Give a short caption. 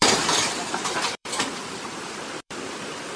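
A truck crashing down through a wooden structure.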